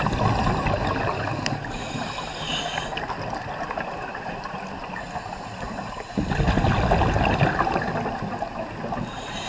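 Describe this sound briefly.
Scuba diver breathing through a regulator underwater.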